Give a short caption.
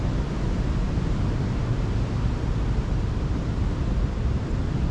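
Steady rushing of waterfalls and creek water through a rock gorge, an even hiss with no break.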